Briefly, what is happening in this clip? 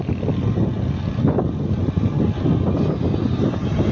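Sumitomo crawler excavator's diesel engine running steadily under load as it digs with the bucket and swings.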